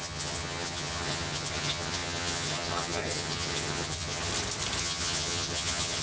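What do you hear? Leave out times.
Heavy rain pouring steadily onto a paved yard and the surfaces around it.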